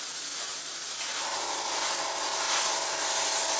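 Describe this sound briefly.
Airbrush spraying paint.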